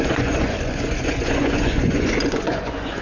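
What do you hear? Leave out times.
Giant Trance E+ Pro 2 electric mountain bike ridden along a dirt trail: tyres rolling over the dirt and the bike rattling over bumps, with a steady hum underneath. Sharp knocks come now and then.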